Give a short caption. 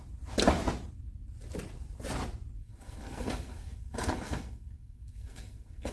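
Sharp swishes and snaps of a taekwondo uniform as blocks and punches are thrown, about eight in a row.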